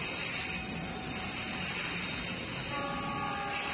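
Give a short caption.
Loaded container freight wagons rolling past close by, with a steady loud rumble and clatter of wheels on rail.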